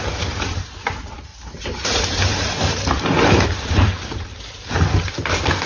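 Plastic bubble wrap rustling and crinkling as it is pulled off a picture frame, with a few sharp clicks.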